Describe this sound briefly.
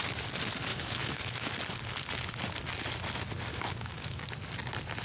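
Dry pine needles and dead leaves rustling and crackling in irregular bursts as they are pulled and brushed aside by hand, clearing the forest floor around porcini mushrooms.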